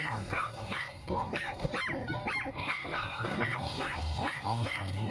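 Small dog barking in rapid, high-pitched yaps, about two a second.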